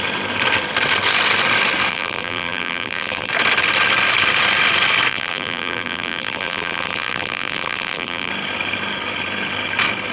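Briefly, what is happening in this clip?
Homemade electric corn sheller running: a salvaged electric motor spins a shelling head while corn cobs are pressed against it, with a dense rattling clatter of kernels being stripped off. The clatter eases for a moment several times, as one cob is finished and the next is pressed on.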